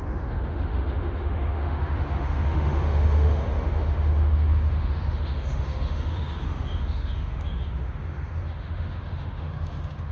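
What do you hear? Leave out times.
Outdoor ambience: small birds chirping in short scattered bursts over a steady low rumble.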